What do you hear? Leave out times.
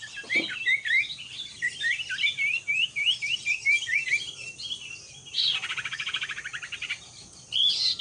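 Common iora (cipoh) singing vigorously.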